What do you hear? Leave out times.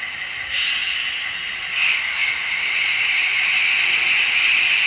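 Sound decoder of a Fleischmann N-scale BR 260 model diesel shunter playing its diesel engine sound through the tiny onboard speaker as the locomotive starts and slowly pulls away.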